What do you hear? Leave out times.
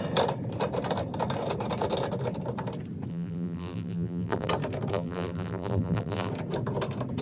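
Hand tool working at the bottom of an electrical panel: two spells of rapid clicking and rattling.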